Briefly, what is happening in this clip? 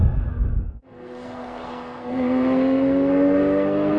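Porsche 911 GT3 RS's naturally aspirated flat-six engine pulling hard. Its note climbs and drops back sharply several times as it shifts up through the gears.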